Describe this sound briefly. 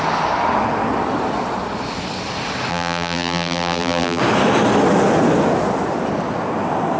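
Airbus A320's twin jet engines rumbling during the landing rollout on a wet runway.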